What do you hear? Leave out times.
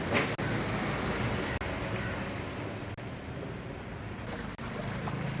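Ambience of a flooded street.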